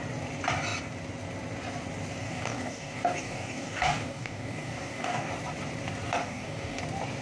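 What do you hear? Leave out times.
Oil sizzling in a non-stick frying pan while a slotted spatula stirs and mashes boiled potato into fried onion and chilli, with irregular clicks and scrapes of the spatula against the pan.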